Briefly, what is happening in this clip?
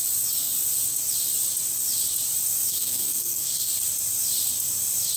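Insect chorus.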